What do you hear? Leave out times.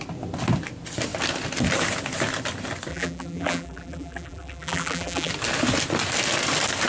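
Plastic poly mailer bag being torn open and crumpled by hand, with dense crinkling and tearing.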